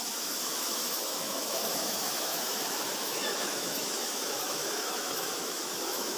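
Steady rushing of water, an even hiss with no breaks.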